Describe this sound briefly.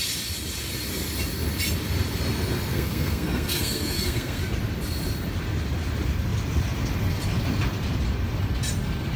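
Freight cars rolling past at close range: a steady, loud rumble of steel wheels on rail with wheel clatter over the joints.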